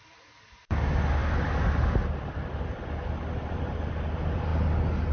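Car interior at motorway speed: steady low engine and road rumble with tyre noise. It starts abruptly about a second in, after a moment of faint room tone.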